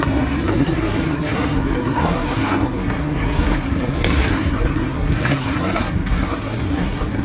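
Small waves lapping at the shoreline in soft, irregular splashes, over a steady low hum of a boat engine running out on the water.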